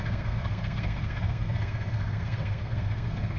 Hermann-Schneider-Allee, Karlsruhe, Deutschland - cargo ship upstream - Frachter bergwärts
A sunny afternoon near the river Rhine.
Equipment: Tascam HD-P2; AKG SE 300B / CK91
Recording: ORTF